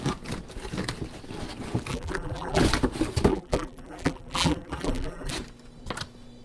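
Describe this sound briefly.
Packaging crinkling and rustling in irregular crackles as a new aquarium flow pump is unpacked from its box.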